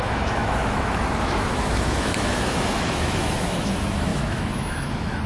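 Steady street traffic noise: cars driving past on the road.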